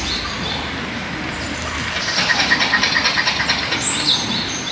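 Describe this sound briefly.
High, short animal chirps.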